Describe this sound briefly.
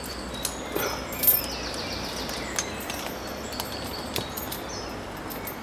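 Small birds chirping and trilling in woodland over a low background hiss, with scattered faint clicks and knocks.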